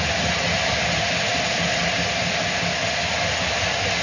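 Stadium crowd noise: a steady, loud roar from a full stadium.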